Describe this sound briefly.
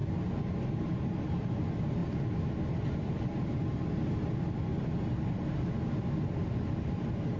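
Steady drone of engine and airflow noise inside a Boeing 777-300ER's passenger cabin in flight, strongest in the low range with faint steady hums above it.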